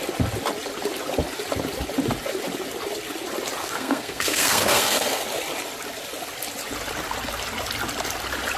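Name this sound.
water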